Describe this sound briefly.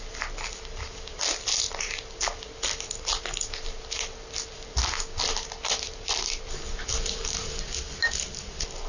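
A fan brush spreading thick, sticky gel across a mannequin's vinyl face, giving a close run of small wet crackles and clicks.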